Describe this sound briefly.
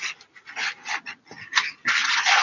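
Paper being handled and rubbed on a craft desk: irregular rustling and shuffling.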